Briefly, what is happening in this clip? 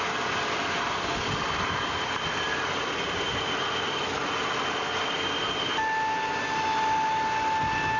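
Machinery running steadily.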